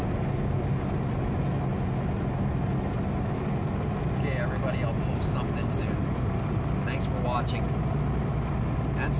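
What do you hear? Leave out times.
Semi truck's diesel engine droning steadily from inside the cab, with road and tyre noise underneath.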